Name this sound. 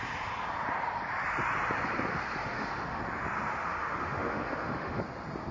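jet engine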